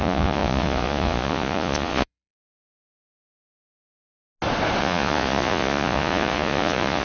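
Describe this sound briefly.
Steady wash of ocean surf breaking and churning in the shallows.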